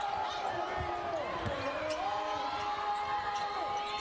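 Basketball game broadcast sound: a ball dribbling on a hardwood court amid arena crowd noise, with a long steady tone held through the second half.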